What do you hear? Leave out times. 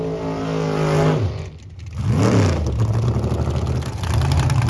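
A gasser drag car's engine.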